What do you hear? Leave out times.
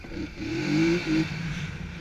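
ATV engine revving hard under racing load, its pitch rising and falling again and again as the throttle is worked.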